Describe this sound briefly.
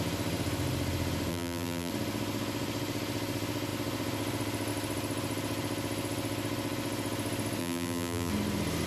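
A motor or engine running steadily, with an unchanging hum.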